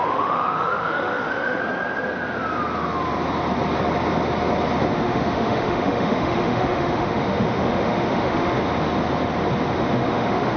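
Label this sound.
siren, train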